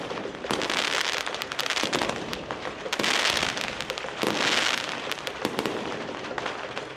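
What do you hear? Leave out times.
Fireworks going off.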